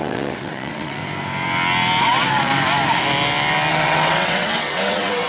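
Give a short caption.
Several vintage racing motorcycle engines (race bikes from 1969 and older) revving hard and changing gear around the circuit, their rising and falling pitches overlapping.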